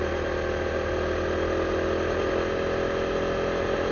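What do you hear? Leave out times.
KTM Duke 390's single-cylinder engine through its stock exhaust, riding along with the revs climbing slowly between several changes of pitch as it shifts gear.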